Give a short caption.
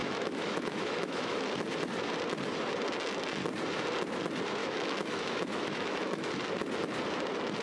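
Professional display fireworks firing in a dense, unbroken barrage: bangs and crackling bursts follow each other so fast that they merge into a continuous roar, with no pause.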